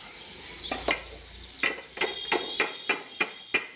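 Rapid, evenly spaced metallic knocking like hammering on metal, about three strikes a second, starting a little under two seconds in, each strike ringing briefly.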